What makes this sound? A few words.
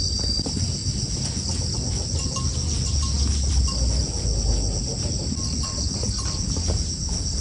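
insects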